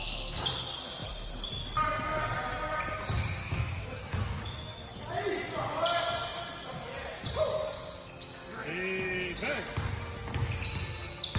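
A basketball bouncing on a hardwood gym floor during a pickup game, with sneaker squeaks and players' shouts, echoing in a large gym.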